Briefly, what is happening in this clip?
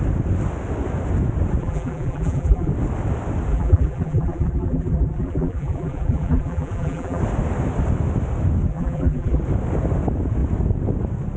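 Steady wind buffeting the microphone, a low rumbling noise, with small waves washing along the shoreline.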